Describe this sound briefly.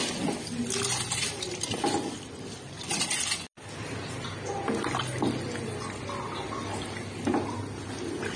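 Soaked rice poured from a steel bowl into a pressure cooker of watery bean mixture, pattering into the liquid in repeated bursts as the bowl is tipped and scraped.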